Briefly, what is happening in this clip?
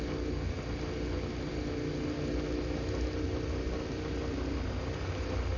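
Motorcycle engine running at a steady cruising speed, its drone holding one even pitch throughout, under heavy low wind rumble.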